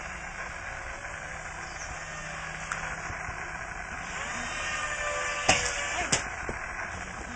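Radio-controlled model airplane's motor and propeller droning overhead, its pitch wavering slowly as the plane flies about. Two sharp knocks about two-thirds of the way through.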